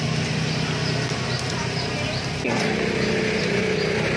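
A steady engine-like hum runs throughout, with a few faint crackles from burning dry palm fronds. About two-thirds of the way in, a sharp click is followed by the hum switching abruptly to a stronger, higher drone.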